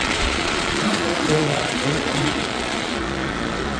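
Model train passenger cars rolling along the layout's track: a steady, even rushing hiss. Faint voices of people in the room murmur from about a second in.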